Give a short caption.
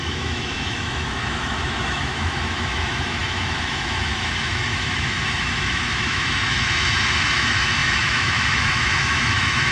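Boeing 737 MAX 9's CFM LEAP-1B turbofan engines whining over a low rumble as the jet taxis toward the listener.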